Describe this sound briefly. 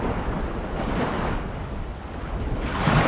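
Small sea waves washing up onto a sandy shoreline right at the water's edge.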